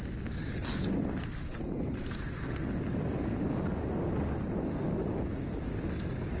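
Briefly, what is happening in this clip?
Wind buffeting the microphone of a mountain bike's ride camera at speed, with tyre rumble on asphalt.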